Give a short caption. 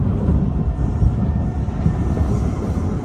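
Kawasaki C151 MRT train running, heard from inside the car: a steady low rumble of wheels on track.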